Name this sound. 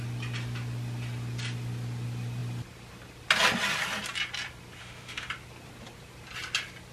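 cat eating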